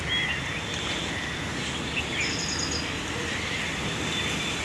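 Steady outdoor background noise with faint bird chirps now and then, and a short high, evenly pulsed trill about two and a half seconds in.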